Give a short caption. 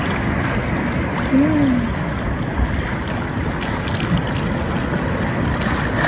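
Steady wash of sea water and wind below the pier, with a few small splashes from a hooked fish thrashing at the surface.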